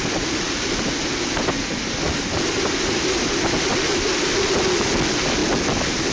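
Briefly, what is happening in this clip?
Loud storm wind gusting across the microphone on a ship's open deck, over the rush of rough sea.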